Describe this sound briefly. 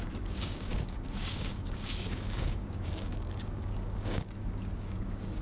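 Eating seafood by hand: crab and shrimp shells crackling and being picked apart, with crunchy chewing.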